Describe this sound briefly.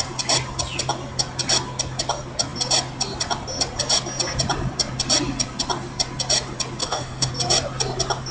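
Continuous irregular crackling clicks over a steady low hum.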